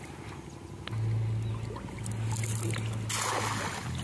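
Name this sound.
cast net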